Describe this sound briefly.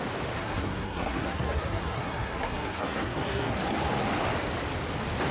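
Sea surf washing against the rocks, with wind buffeting the microphone: a steady rushing noise.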